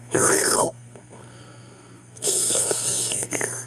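A person making two breathy, whispered hissing sounds: a short one about half a second in, and a longer one in the second half. A faint steady low hum runs beneath.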